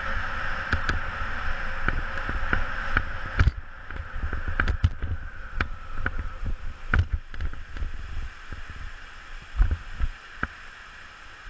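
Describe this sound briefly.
Wind buffeting the microphone of a camera on a moving bicycle: a loud, irregular low rumble in gusts.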